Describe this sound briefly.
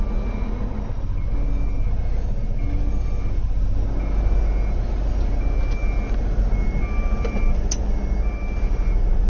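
Tractor-trailer's diesel engine running low and steady, heard from inside the cab.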